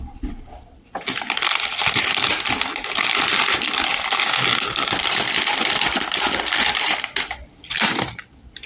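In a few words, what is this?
food packaging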